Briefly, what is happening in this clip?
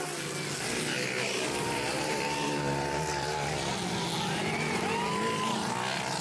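Motocross dirt bike engines revving on a race track, their pitch rising and falling repeatedly as the bikes accelerate and back off.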